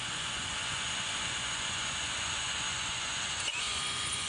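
Cordless drill running steadily at speed as a number 10 bit enlarges a pilot hole in a sheet-metal flange clamped in a vise, with a steady motor whine over the hiss of cutting. It stops abruptly at the end.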